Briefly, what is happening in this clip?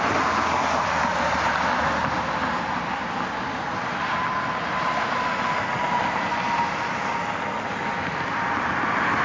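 Twin rear-engined business jet taxiing past at low power.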